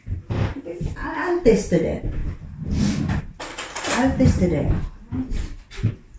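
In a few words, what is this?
speech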